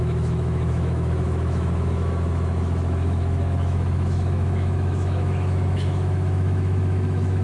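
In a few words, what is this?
bus engine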